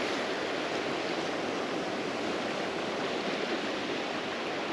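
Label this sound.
ocean surf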